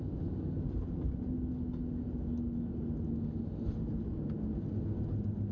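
Cabin noise of a Boeing 737-700 with CFM56-7B engines rolling out on the runway after landing: a loud, steady low rumble with an engine tone that slowly falls in pitch.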